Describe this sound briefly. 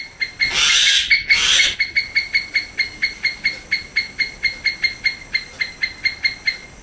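Common myna calling.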